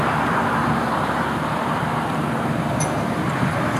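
Steady, low engine and tyre noise of cars rolling past one after another in a slow line, with a faint click about three seconds in.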